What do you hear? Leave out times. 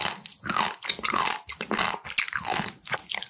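Raw warty sea squirt (Styela plicata) being chewed close to the microphone.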